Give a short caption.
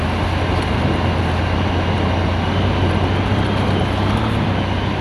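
Honda Pioneer 1000 side-by-side's twin-cylinder engine running as it drives over dirt and gravel, with tyre and road noise underneath.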